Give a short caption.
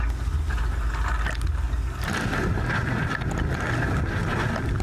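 Dishwasher running mid-cycle, heard from inside the wash tub: water jets spraying against the racks over the pump's steady rumble.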